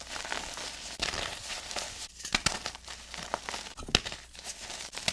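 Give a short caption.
Reformed gym chalk pieces crunching and crumbling as hands squeeze and crush them into loose powder: a dense, irregular run of crisp crackles and crunches.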